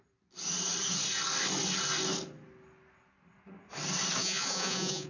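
Cordless drill spinning a twist bit through a thin aluminum column wall, in two runs of a second or two each with a pause between, the motor winding down after each run.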